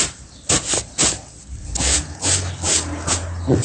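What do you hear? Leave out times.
Straw broom sweeping snow across a rug: a run of quick, irregular swishing strokes.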